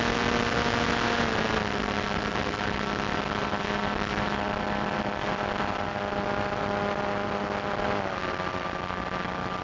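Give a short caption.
RC T-28 model airplane's motor and propeller running steadily, heard from the onboard camera.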